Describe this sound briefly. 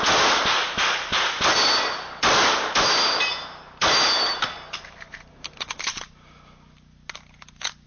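Sig P226 9mm pistol fired in quick strings of shots at steel targets, with the clang and ring of steel after many of the hits. The strings are broken by two short pauses.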